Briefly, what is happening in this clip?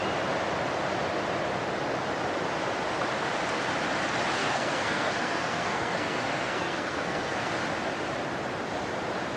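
Steady rush of ocean surf breaking and washing in, an even noise that rises and falls only slightly.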